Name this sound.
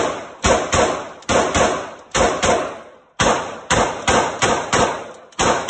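gunshot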